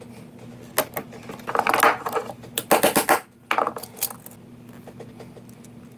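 Small metal screws and 3D-printed plastic extruder parts being handled: scattered light clicks and a short rattle, loudest about two to three seconds in.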